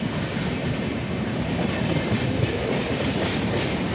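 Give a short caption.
Gatimaan Express passenger coaches running along the track, a steady rumble with wheels clattering over rail joints.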